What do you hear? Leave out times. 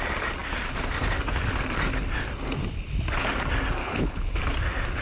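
Mountain bike running down a dirt trail: wind buffeting the microphone over the rolling noise of the tyres and the rattle of the bike, with a few sudden jolts along the way.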